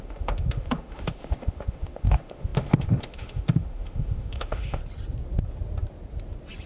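Irregular clicks and knocks of rod-and-reel handling on a boat deck as a hooked bass is set and reeled in, over a low rumble of wind and water on the microphone. A brief hiss comes near the end.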